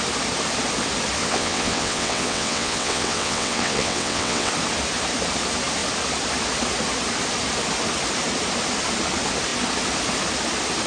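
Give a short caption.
Shallow stream running steadily over rocks, an even rushing of water.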